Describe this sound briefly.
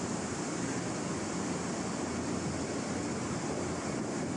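Large overhead barn ventilation fans running: a loud, steady rushing noise.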